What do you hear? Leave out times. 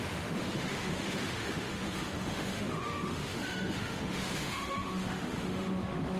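A loaded freight train's hopper cars rolling past close by: steady wheel-on-rail rumble and clatter with repeated clicks, and a few short wheel squeals.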